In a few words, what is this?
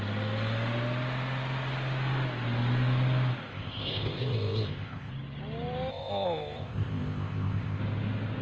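dump truck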